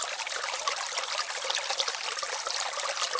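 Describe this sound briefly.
Running water trickling steadily, a fine crackling hiss with no deep sound in it.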